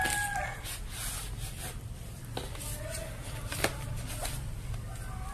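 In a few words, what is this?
bird call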